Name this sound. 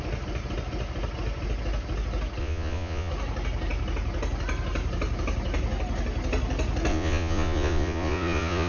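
diesel locomotive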